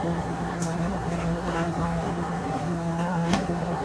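Steady machine hum with a low tone, like a room fan or air conditioner, with several faint light clicks from a rifle scope and its mounts being handled.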